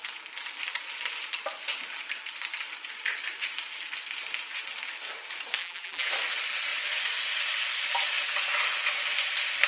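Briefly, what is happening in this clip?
Food sizzling in a frying pan while a utensil stirs it, with scattered clicks and knocks against the pan.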